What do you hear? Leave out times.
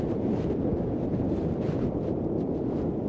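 Strong wind buffeting the microphone over the steady wash of surf breaking on a beach.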